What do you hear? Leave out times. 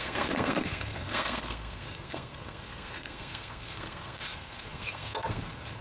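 Handling sounds of a square lash being tied: thin cord pulled and wrapped around bark-covered wooden poles, heard as scattered rustles and scrapes.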